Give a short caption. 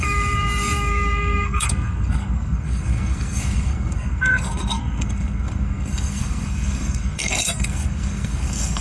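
Water poured into a stainless steel camping mug set on a canister stove.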